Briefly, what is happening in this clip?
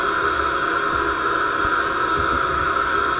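A recorded steady mechanical drone, played over the lecture hall's speakers as the sound of today's irrigated cornfield landscape.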